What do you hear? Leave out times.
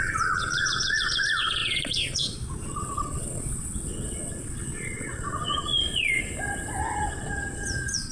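Cattle mooing.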